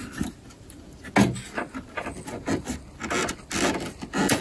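Hands fitting a small 8 V fuse-type dial lamp into its holder in a stereo receiver's dial assembly: scattered light clicks and rubbing of metal and plastic parts, with one sharper click near the end.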